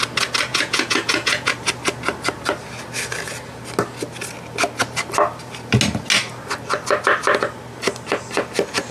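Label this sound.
ink blending tool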